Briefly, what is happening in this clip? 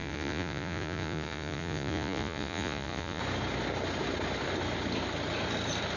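Hino FM 260 TI truck's turbo-diesel engine running steadily, driving the loader crane's hydraulics during a lift.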